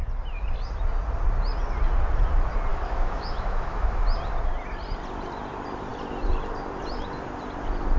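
Outdoor ambience of small birds chirping, many short high calls scattered throughout, over a steady low rumble and soft background noise.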